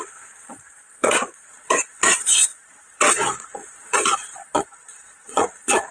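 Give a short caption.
Spatula scraping and knocking against a non-stick pan as spiced black chickpeas are stirred.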